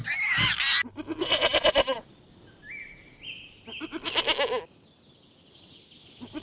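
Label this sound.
goat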